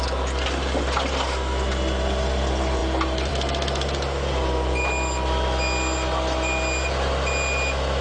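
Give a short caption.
Mini excavator's diesel engine running steadily, heard from inside its cab.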